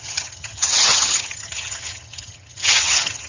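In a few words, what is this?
footsteps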